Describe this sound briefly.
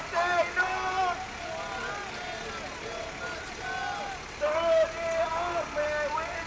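A man chanting protest slogans through a megaphone in short, repeated shouted phrases, with road traffic running underneath.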